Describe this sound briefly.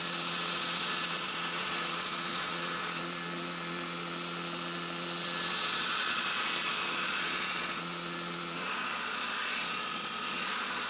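Belt grinder running with a steady motor hum while a forged steel knife blade is ground against the belt, the grinding noise changing abruptly several times.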